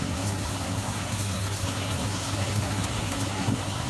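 Pork chunks sizzling and crackling in hot caramelized sugar in a pot, with a steady low hum underneath.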